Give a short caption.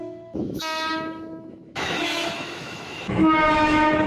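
Train horns from a series of electric commuter trains, one clip after another: many blasts, some long and steady, some short toots, some sounding two notes together. Wheels clattering on the rails run under the horns in the later part.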